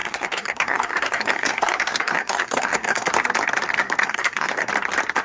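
A group of people clapping in steady applause.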